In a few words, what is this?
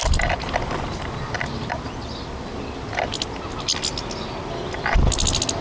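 goldfinch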